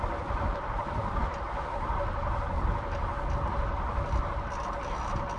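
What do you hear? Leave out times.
Steady vehicle noise on the move: a constant hum over a low rumble.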